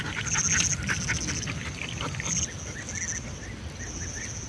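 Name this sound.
insect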